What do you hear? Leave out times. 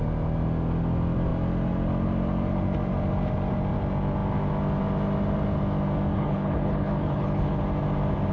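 Honda FourTrax Foreman ATV engine running under way on a dirt road.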